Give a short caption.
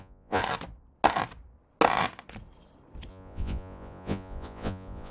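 Purple slime being stretched and pressed by hand, with small sticky pops and crackles.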